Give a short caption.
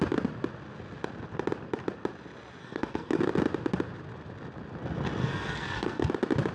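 Fireworks display.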